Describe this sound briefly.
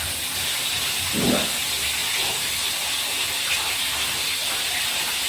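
Steady high hiss of cooking in a kitchen.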